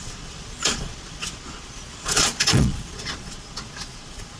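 Car battery terminal clamp being fitted onto the battery post, giving a few short sharp clicks and crackles of sparking on contact, the loudest about two and a half seconds in. The sparking shows that the recharged battery holds charge.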